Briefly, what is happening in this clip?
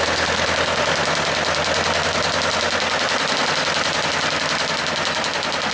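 Diesel engine of a small narrow-gauge shunting locotractor running with a fast, even knock as the machine pulls away along the track, growing quieter as it goes.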